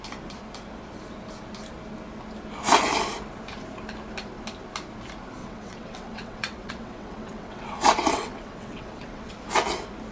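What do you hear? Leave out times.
A person eating a meal: soft chewing clicks throughout, broken by several short, loud slurps.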